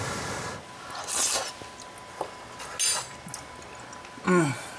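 A person savouring a mouthful of food, quietly: breaths through the nose, a single sharp click about three seconds in, and near the end a short hummed "mm" that falls in pitch, a sound of approval of the taste.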